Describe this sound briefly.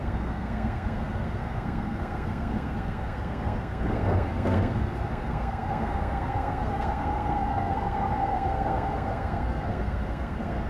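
Keikyu New 1000 series train with a Siemens GTO inverter, heard from inside the car while running between stations: a steady rumble of wheels on track under a whine from the traction motors.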